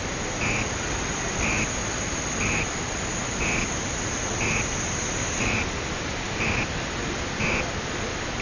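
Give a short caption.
A steady, high-pitched chorus of night insects.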